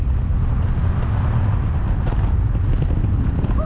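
Wind buffeting the microphone of a camera on a moving bicycle: a loud, steady low rumble.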